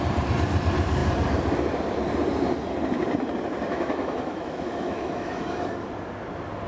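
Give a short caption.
VIA Rail passenger train of LRC coaches passing close by at speed, with a steady rumble and the clatter of wheels on the rails.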